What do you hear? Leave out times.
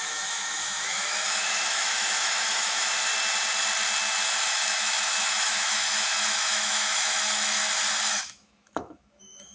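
Cordless drill running as a twist bit bores through a white plastic disc.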